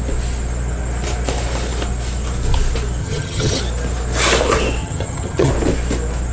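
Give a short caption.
Cardboard shipping case being handled and opened.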